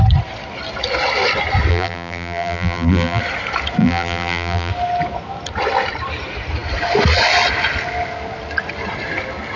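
Water splashing and sloshing around a man swimming in a canal, with a low thump at the very start and a louder splash about six and a half seconds in.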